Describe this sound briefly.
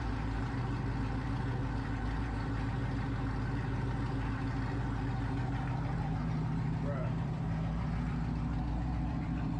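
Sixth-generation Camaro SS's 6.2-litre LT1 V8 idling steadily just after a cold start on a freshly flashed E85 tune.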